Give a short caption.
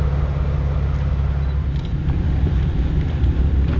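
Jeep Wrangler engine running steadily, a low rumble, with a few faint knocks.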